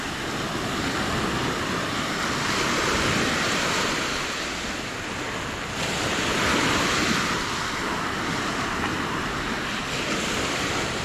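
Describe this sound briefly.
Small Atlantic surf breaking and washing up a sandy beach.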